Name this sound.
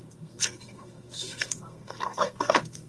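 clicks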